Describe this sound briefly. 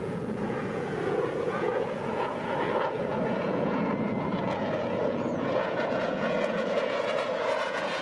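Jet noise from U.S. Air Force Thunderbirds F-16 Fighting Falcons flying past, loud and continuous.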